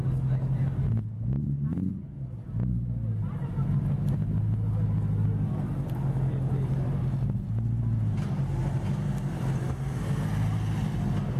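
Straight-piped BMW M3's V8 idling loudly and steadily, with a couple of small throttle blips about one and a half seconds in.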